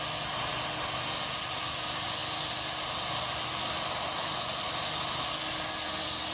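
Homemade electric checkering tool running steadily, its motor-driven cutter scoring diamond checkering lines into a wooden gun-stock blank.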